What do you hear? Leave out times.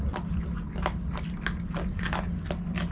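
Raccoons eating dry cat kibble: rapid, continuous crunching and chewing.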